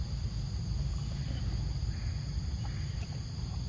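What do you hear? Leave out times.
Forest ambience: a steady high drone of insects over a steady low rumble.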